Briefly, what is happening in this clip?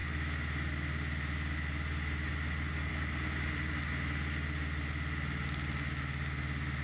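Light aircraft's piston engine and propeller droning steadily in low flight, heard from a camera mounted outside the plane.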